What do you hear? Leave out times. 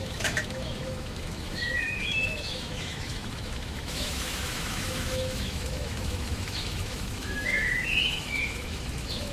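Small birds chirping on and off, short rising notes in quick runs of two to four, over a steady low outdoor background rumble.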